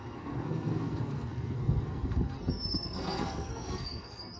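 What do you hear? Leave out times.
Autocar ACX natural-gas automated side-loader garbage truck running at the curb while its hydraulic arm grabs, lifts and dumps trash carts. A steady engine hum goes on throughout, broken by several clanks and bangs as carts are shaken and slammed at the hopper.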